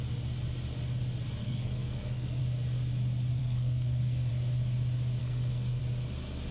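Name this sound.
engine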